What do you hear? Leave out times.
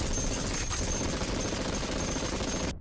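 Rapid automatic gunfire.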